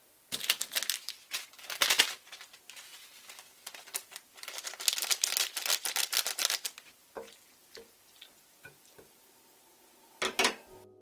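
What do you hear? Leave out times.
Small plastic seasoning packet torn open and crinkled in several short bursts, with a few light clicks in between.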